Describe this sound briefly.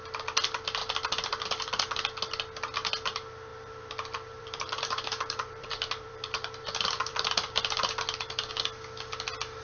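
Typing on a computer keyboard in quick bursts of keystrokes with short pauses between, over a faint steady hum.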